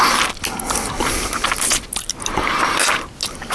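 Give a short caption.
Syrian hamster chewing a mealworm held in its paws.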